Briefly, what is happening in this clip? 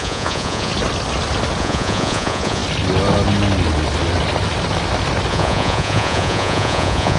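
Steady heavy rain falling on the fabric of an inflatable tent, heard from inside the tent.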